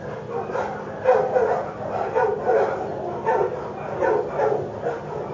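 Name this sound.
dog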